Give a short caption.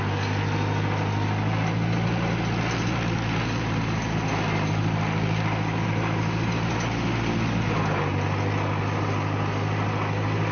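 1958 Cockshutt 540's four-cylinder flathead engine running steadily as the tractor drives across the field, heard from the driver's seat.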